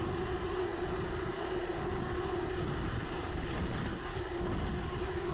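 Wind buffeting the action camera's microphone while riding a mountain bike, with the tyres rolling on a concrete street and a steady tyre hum.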